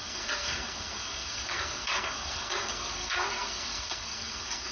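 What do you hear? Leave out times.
Ribeye steak sizzling on a Blackstone flat-top griddle with soy sauce just added, while metal utensils give irregular sharp clicks and taps on the steel cooking surface as the steak is cut up and moved around.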